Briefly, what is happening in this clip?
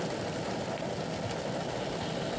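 Rain falling steadily on the roof of a ute, heard from inside the cabin, with a few sharper ticks standing out.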